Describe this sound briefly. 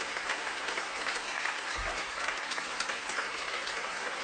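Large concert audience applauding, a dense, steady clapping.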